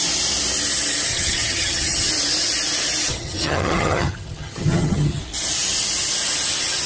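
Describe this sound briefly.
Carpet-cleaning extraction wand spraying and sucking water out of an area rug.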